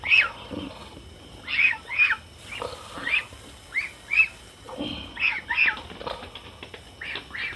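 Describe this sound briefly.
A flock of domestic geese honking as they feed, with short scattered calls throughout.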